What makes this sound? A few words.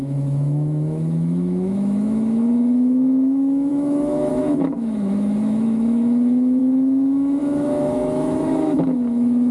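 car engine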